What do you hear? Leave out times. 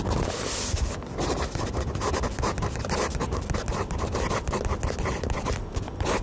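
Fountain pen nib scratching and scraping across paper in a steady run of handwriting strokes, picked up by close microphones and heavily amplified, so every stroke comes through loud and rough.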